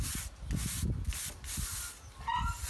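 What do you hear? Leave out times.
Paintbrush strokes swishing over the gate in a loose, repeated rhythm.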